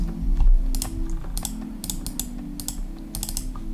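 Typing on a computer keyboard: a quick, irregular run of keystrokes while entering node names.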